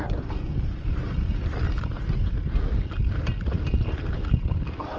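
Bike riding fast around a pump track, heard from a handlebar-mounted camera: a steady low rumble of tyres rolling and wind on the microphone, with faint clicks and rattles from the bike.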